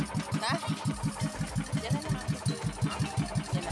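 Boat engine of a large motorized bangka running at a steady low speed, a regular chugging of about six or seven beats a second.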